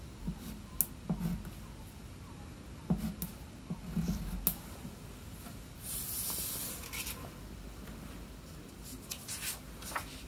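Crayon writing on a paper card on a wooden table: short scratchy strokes with soft taps as the crayon meets the paper. About five and a half seconds in there is a longer paper rustle as a card is slid across the table, then a few light clicks.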